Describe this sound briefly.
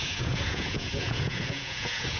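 Loud rushing and hissing of water and air during a ride down an enclosed water slide.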